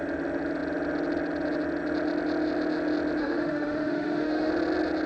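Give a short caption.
Electric motors and propellers of a Tarot Ironman 650 quadcopter whirring steadily in flight, heard close from its onboard camera.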